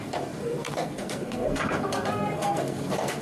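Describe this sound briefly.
A steady murmur of voices in the playing hall with many irregular sharp clicks, typical of wooden chess pieces being set down and clacking on boards.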